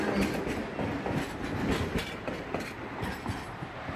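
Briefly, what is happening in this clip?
Coal-fired narrow-gauge steam train rolling past, a steady rumble with the clatter of its wheels over the rail joints.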